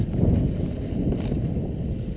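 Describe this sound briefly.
Mountain bike riding fast on a dirt singletrack: a steady rumble of tyres on the trail and wind on the microphone, with occasional sharp clicks and rattles as the bike jolts over bumps.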